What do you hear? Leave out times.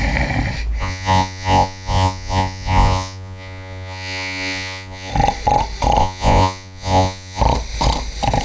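A man's mock snoring.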